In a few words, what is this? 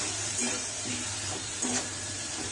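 stirring pan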